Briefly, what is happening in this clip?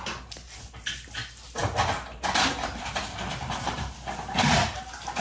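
Light clicks and knocks of small plastic toy cars being handled and set down on a wooden TV cabinet.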